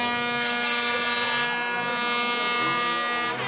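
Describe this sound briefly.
Drift cars' engines held at high revs while the cars slide and spin their tyres, with the tyres squealing.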